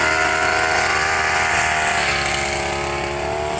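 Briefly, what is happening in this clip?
Backpack brush cutter's small engine running steadily while cutting grass.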